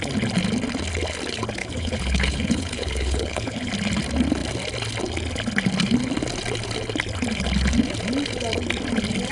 Florac, Traverse du Fourniol, the fountain
Florac, France, 14 July 2011, 19:53